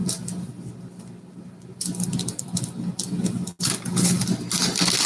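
1989 Bowman baseball cards being handled and flipped through: quick papery rustles and clicks of card stock, sparse at first, then getting busier and louder from about one and a half seconds in.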